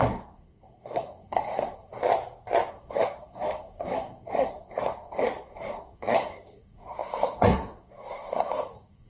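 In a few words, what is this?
hairbrush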